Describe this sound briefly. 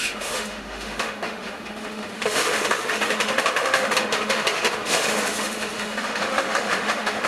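Painted tin cans spinning on the installation's rods, a dense rattling of many small clicks over a steady low hum.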